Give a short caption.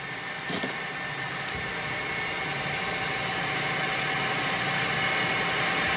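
Metal lathe running with a Honda GX160 starter cup spinning in the chuck.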